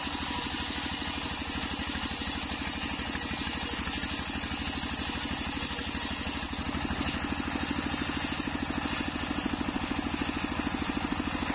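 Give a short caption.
Horizontal single-cylinder diesel engine running steadily, belt-driving a circular saw blade. The blade cuts through sea hibiscus (waru) wood at times.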